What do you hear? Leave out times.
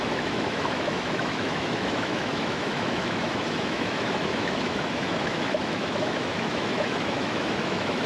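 Stream water rushing steadily.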